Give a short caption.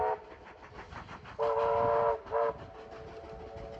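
NSWGR C38 class steam locomotive 3801 approaching with its train.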